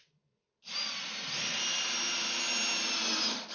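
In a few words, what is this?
cordless drill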